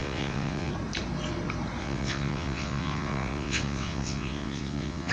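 Chewing a crisp bite of Indian jujube (bidara fruit): a few scattered crunches over a low steady hum.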